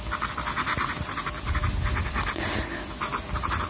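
Pen writing on paper: faint, quick scratchy strokes as words are handwritten.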